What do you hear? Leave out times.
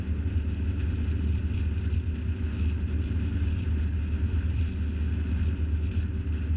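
A car driving at road speed.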